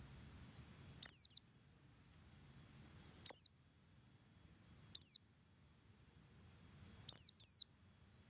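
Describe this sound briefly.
White-eye (pleci, buxtoni type) giving its double call.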